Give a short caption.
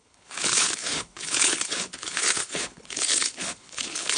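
Hands squeezing and kneading foam-bead slime: a dense, crisp crackling and popping as the slime and beads snap between the fingers.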